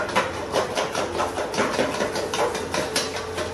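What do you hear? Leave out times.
Eggs being beaten in a stainless steel bowl.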